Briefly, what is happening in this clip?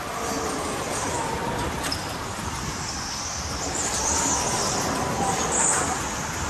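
Go-kart driving hard around an indoor track, heard from the driver's seat. A thin whine from the electric drive motor rises and falls in pitch with speed over a constant rush of wind and tyre noise, with bursts of high tyre hiss and scrub coming and going through the corners.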